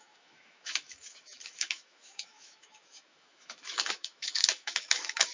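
Paper and foil packets of a rapid antigen test kit rustling and crinkling as they are handled on a table: a few scattered crackles and taps, a lull, then a dense run of crinkling from about four seconds in.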